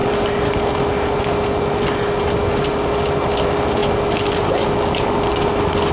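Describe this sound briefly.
A horse cantering on a dirt round pen: light, scattered hoof clicks over a steady hiss and a constant low hum.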